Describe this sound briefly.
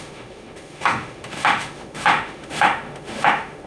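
Chef's knife chopping red onion on a plastic cutting board.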